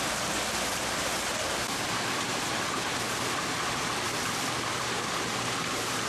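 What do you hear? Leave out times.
Heavy hurricane rain pouring down as a steady, dense hiss.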